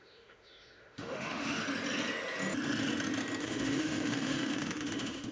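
Electric hand mixer starting up about a second in and running steadily, its twin beaters whisking egg whites in a bowl, then switching off just before the end.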